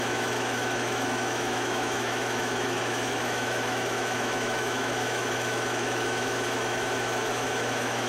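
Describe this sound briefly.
Film projector running: a loud, steady mechanical whir with a constant hum underneath.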